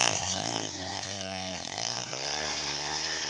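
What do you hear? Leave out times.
Motorcycle engine revving hard under load as it climbs a steep dirt hill.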